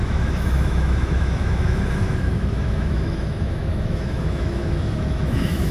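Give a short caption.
A lorry's diesel engine running low and steady, heard from inside the cab as the truck reverses slowly.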